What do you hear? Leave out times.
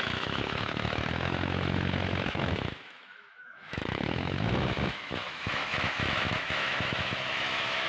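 Corded electric drill boring into a UPVC window frame, run in bursts that stop and restart several times.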